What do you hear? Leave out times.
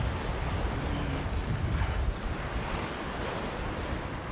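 Ocean waves washing.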